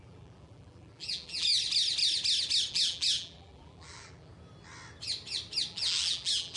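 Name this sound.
parrot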